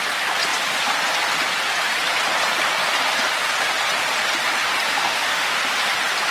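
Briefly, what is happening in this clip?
Steady forest rain: an even hiss of falling rain, with now and then a single louder drop ticking.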